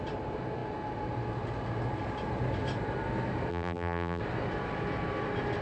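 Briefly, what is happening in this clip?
Diesel locomotive heard from inside its cab while hauling a freight train: a steady low engine hum with a whine that slowly drifts in pitch, and a few sharp clicks.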